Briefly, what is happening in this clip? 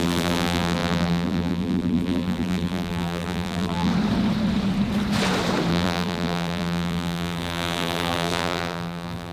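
Shallow surf breaking and washing around a wader, with wind buffeting the microphone; the wash comes in surges.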